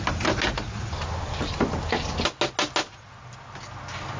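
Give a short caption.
Hammer striking a bamboo joint.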